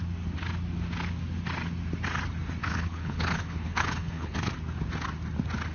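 A horse cantering round a show-jumping course: an even beat with its stride, a little under two strokes a second, over a steady low hum.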